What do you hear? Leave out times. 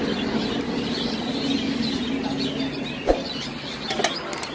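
Sparse sharp clinks of a metal spoon against a steel mixing tin at a street-food stall.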